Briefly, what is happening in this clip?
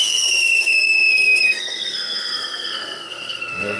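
Primula Stewart stainless steel stovetop kettle whistling with the water at the boil. It is a high, clear whistle that falls steadily in pitch.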